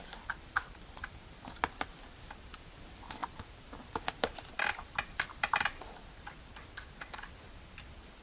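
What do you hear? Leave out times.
Trail-camera audio: a steady hiss with irregular scratching and clicking as a black bear climbs a tree and grips the monitoring station's frame.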